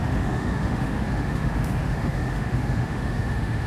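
Steady outdoor background noise: an even low rumble with a faint, steady high-pitched tone over it.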